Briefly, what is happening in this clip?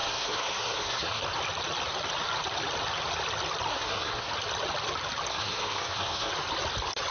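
Stream water rushing and trickling over rocks in a steady wash of noise.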